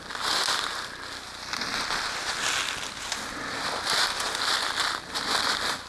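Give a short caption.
Footsteps pushing through dense undergrowth of ferns and blackberry vines on a steep slope: leaves rustling and dry twigs and litter crackling in an uneven run of steps.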